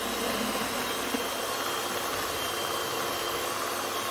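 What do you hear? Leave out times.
Moulinex Easymax electric hand mixer running steadily, its beaters whisking eggs and sugar into a batter.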